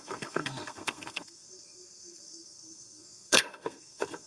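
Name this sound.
bamboo sticks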